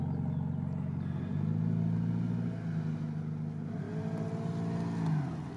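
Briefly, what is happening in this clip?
Off-road SUV's engine pulling up a steep dirt slope toward the microphone at low revs.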